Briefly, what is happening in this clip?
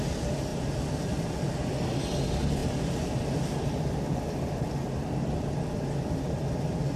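Steady car-cabin noise while driving on a wet road: engine and tyre rumble under a constant hiss.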